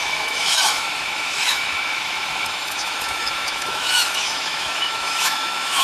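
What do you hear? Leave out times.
Wooden airframe parts being worked by hand: wood rubbing and scraping, with scattered light knocks and taps at irregular intervals over a faint steady hum.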